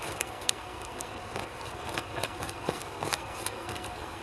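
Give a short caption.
North American beaver gnawing bark off a large tree trunk, its incisors scraping and crunching in quick, irregular clicks as it strips the bark to eat the cambium beneath.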